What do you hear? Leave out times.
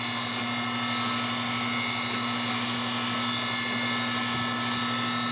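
Surface grinder running, its abrasive wheel grinding small steel ball-nut spacers held on a magnetic chuck: a steady machine sound with several held tones.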